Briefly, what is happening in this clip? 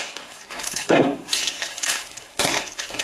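Hammer blows breaking the plastic frame off a copper coil from a CRT TV on a metal-topped workbench.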